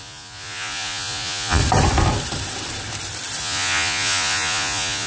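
Potato and egg frittata sizzling in oil in a frying pan, a steady hiss, with one short clatter about one and a half seconds in.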